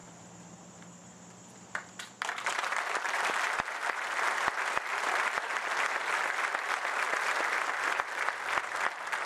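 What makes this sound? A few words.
crowd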